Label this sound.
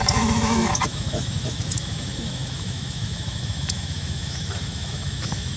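monkey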